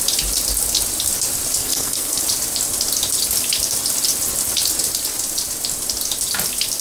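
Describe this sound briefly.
Shower spray running steadily.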